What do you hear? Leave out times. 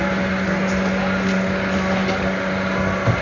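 A Spider amusement ride's machinery running with a steady hum.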